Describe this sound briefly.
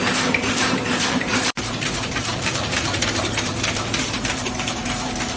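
Rotary compression-moulding cap machine running at production speed: a steady mechanical hum with fast, even clicking, and moulded plastic caps clattering off the conveyor.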